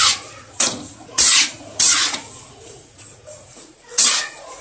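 Spatula scraping and pushing grated amla around a kadhai as it fries in ghee. There are six quick scrapes: four in the first two seconds, then a pause, then two more near the end.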